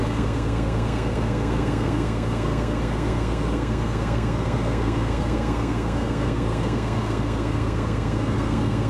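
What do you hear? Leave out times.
Robin DR400 light aircraft's piston engine and propeller running steadily in flight, heard inside the cockpit as a loud, constant drone.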